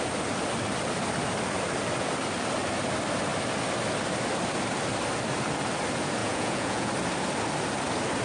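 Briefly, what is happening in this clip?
Small waterfall: water pouring over rocks in a steady, unbroken rush.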